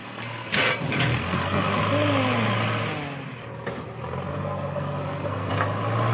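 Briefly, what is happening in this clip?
JCB 3DX backhoe loader's diesel engine running under load as it scoops and lifts soil with its front bucket.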